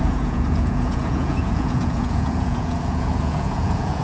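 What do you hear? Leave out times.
Heavy diesel engines of a crawler bulldozer and a dump truck running steadily under load.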